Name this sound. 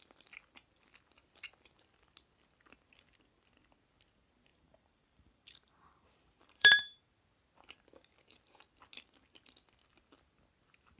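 chewing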